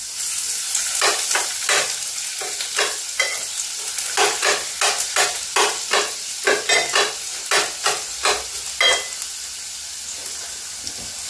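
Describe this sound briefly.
Chopped garlic sizzling as it sautés in a stainless-steel saucepan.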